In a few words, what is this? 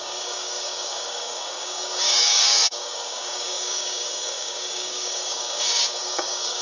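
bench grinder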